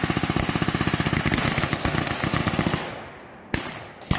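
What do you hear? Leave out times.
Machine gun firing blank cartridges in long rapid bursts.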